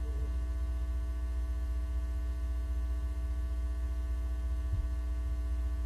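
Steady low electrical hum with faint, unchanging tones above it: mains hum on the audio feed, with no other sound.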